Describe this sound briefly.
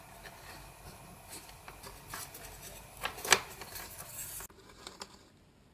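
Cardboard toilet-roll loops and thin string being handled on a cutting mat: irregular rubbing and scraping with small taps as the string is wound and tied around the loops.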